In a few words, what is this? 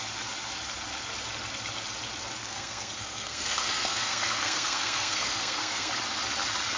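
frying food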